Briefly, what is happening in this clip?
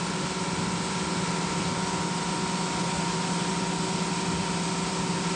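Steady drone of a bus at cruising speed on the highway, heard from inside the driver's cab: a constant engine hum over road and wind noise.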